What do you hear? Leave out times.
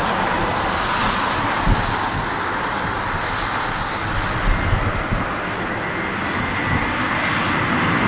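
Airbus A320-family jetliner on final approach, its turbofan engines' roar and whine growing louder as it nears.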